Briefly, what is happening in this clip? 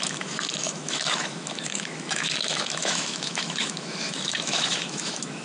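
Glitter slime mixed with beads being squished and stretched by hand in a plastic tub: irregular crackling and squishing.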